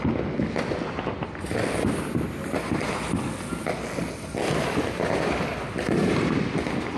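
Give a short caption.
Fireworks going off in quick, irregular succession.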